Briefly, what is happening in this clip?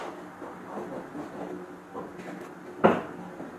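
Cookware handled at a gas stove.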